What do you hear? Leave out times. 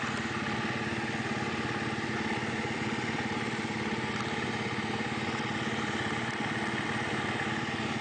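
Sport quad (ATV) engine running at a steady speed.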